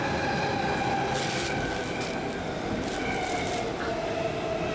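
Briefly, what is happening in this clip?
Stockholm metro C6 railcar running through a tunnel, heard from inside the car.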